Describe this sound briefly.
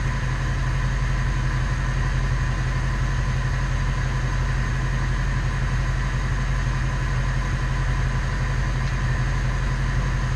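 1996 bucket truck's engine idling steadily, its level and pitch unchanging throughout.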